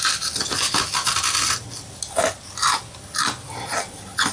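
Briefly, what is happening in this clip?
Sponge crunching and crackling.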